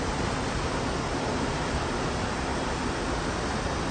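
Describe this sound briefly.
Steady rushing noise from the stern of a moving cruise ship: the churning wake below, mixed with wind on the microphone.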